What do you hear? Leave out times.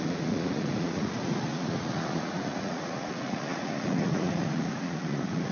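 Ocean surf breaking and washing up the beach in a continuous roar of foam, with wind buffeting the microphone.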